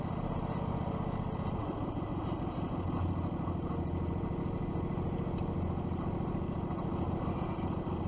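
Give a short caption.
Predator 670cc V-twin engine on a Yerf Dog 3203 go-kart running steadily under way.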